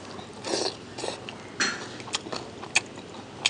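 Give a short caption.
Wooden chopsticks clicking and scraping against a ceramic bowl.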